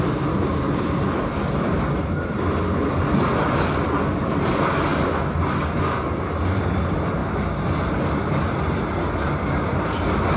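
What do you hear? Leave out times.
SGP E1 tram with a C3 trailer running steadily along the track, giving a continuous rolling and rumbling noise of wheels on rails.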